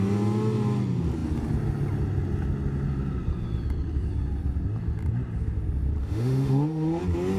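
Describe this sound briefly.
A 2024 Arctic Cat Catalyst 600 snowmobile's two-stroke engine under way.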